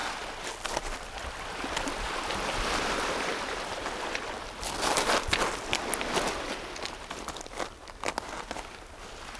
Ajia Rumeli, Crete, shore of the Libyan Sea - walking on pebbels
stepping on pebbles on the shore, nice rattle
Platanias, Greece, 29 September 2012